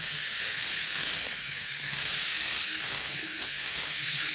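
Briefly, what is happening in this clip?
Gravity-feed paint spray gun hissing steadily as compressed air atomises paint onto a car's side panel.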